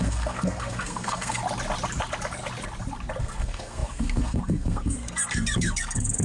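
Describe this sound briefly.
Birds foraging on the ground close to the microphone: a steady run of irregular taps, scratches and rustles as they peck and hop through scattered seed and mulch.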